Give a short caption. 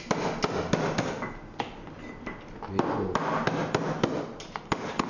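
Hard crab legs and claws being cracked open with repeated sharp knocks, unevenly spaced and sometimes in quick clusters.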